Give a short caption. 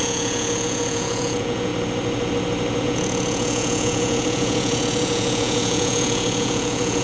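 Belt and disc combination sander running with a steady hum while a wooden board is pressed to the sanding disc in several passes, each adding a hiss of abrasive on wood.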